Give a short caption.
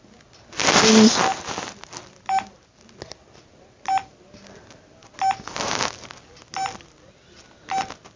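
Flip-phone keypad tones as buttons are pressed.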